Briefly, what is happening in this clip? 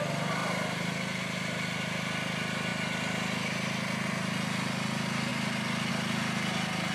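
Riding lawn tractor engine running steadily under load as it tows a golf cart.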